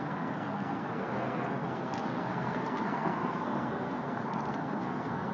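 Steady background noise with a few faint clicks, the kind heard outdoors with traffic in the distance.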